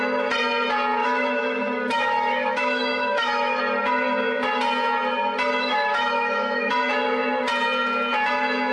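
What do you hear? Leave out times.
A ring of three church bells being rung in changes, struck one after another in an even, unbroken rhythm so that their overlapping tones hang together.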